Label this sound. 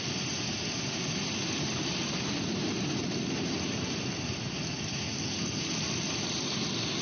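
surf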